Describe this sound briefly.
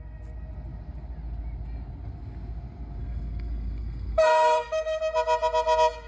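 Horn of an approaching CNR CKD8H diesel locomotive, a chord of several notes sounding at once.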